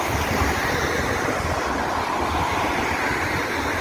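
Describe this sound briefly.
Road traffic: cars driving past on a street.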